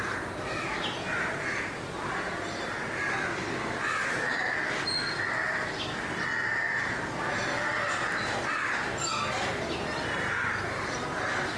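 Crows cawing repeatedly and faintly, one call after another, over quiet room tone.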